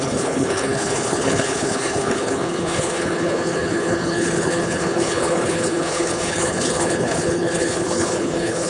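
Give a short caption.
Robotic MIG welding arc running a fill pass on a steel pipe (STT process).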